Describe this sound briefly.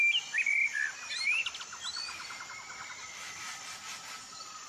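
Songbirds singing.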